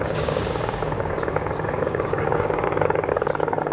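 Helicopter rotor and engine noise, a steady fast chopping.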